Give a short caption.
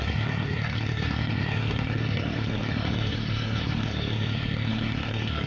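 An engine running steadily at a constant speed, a low even hum.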